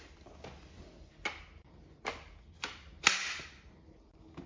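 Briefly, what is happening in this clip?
Hard plastic parts of a Dyson cordless stick vacuum being handled and snapped together.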